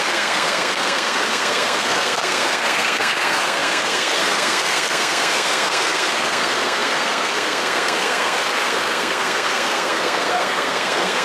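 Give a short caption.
Hot spring water running steadily over rocks down a small rocky cascade.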